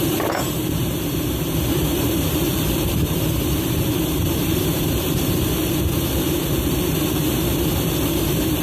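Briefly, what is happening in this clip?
Scattered sharp metal knocks and taps from work on CVT transmission parts.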